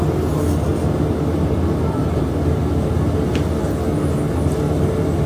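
Potter's wheel running with a steady low motor hum, with a short click at the start and another a little past halfway.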